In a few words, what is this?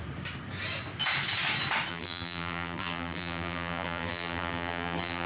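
handling noise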